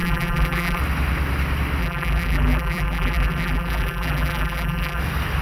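Wind blowing on the microphone: a steady low rumble with a rushing hiss above it.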